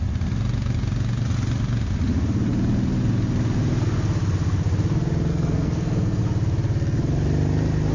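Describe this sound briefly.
ATV engine running under load while driving through deep mud.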